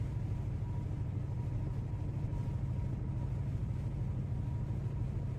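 Steady low rumble of a car's engine and road noise heard from inside the cabin, with a faint steady whine on top.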